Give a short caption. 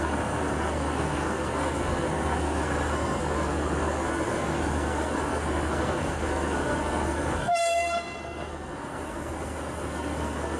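V/Line VLocity diesel multiple unit idling at the platform.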